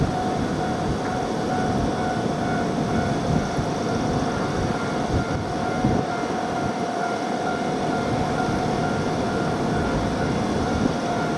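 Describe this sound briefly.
JR East 701 series electric train standing at the platform with its equipment humming, a steady whine held under the hum.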